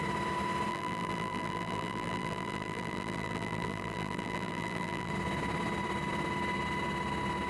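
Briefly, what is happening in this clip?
Helicopter turbine engines and rotors running steadily.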